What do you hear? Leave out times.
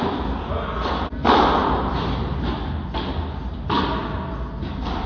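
Padel ball struck by paddles and bouncing in a rally: several sharp knocks ringing on in a large indoor hall.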